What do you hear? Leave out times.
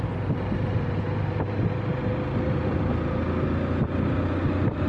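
Small motorcycle engine running under way, ridden through traffic, with road and wind noise.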